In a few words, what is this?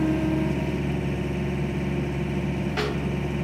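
skid loader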